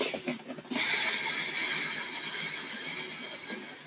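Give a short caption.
A woman's deep breath.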